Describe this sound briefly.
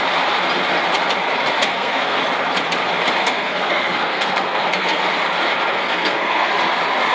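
Vintage O-scale scratch-built brass consolidation steam locomotive and cast-aluminum passenger cars running on outside-third-rail track.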